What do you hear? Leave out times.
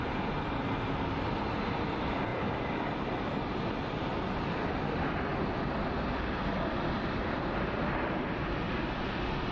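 Jet airliner engines running, a loud, steady, even noise with no distinct tones, from an Airbus A320-family jet on the runway.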